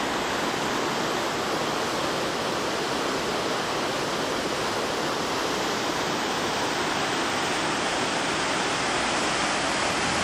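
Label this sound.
waterfall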